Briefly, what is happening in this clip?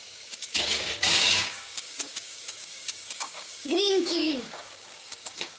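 A spoon stirring and clinking against a steel cooking pot on a gas stove, with food sizzling in the pot.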